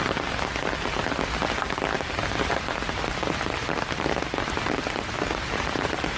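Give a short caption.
Steady rain falling, a dense patter of many small drops.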